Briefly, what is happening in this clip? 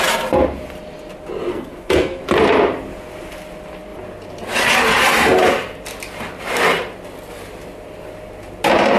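A run of knocks and scrapes from a metal baking tray being slid along a gas oven's racks and handled.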